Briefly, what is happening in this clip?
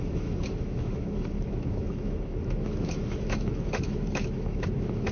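Car driving slowly along a bumpy dirt forest track.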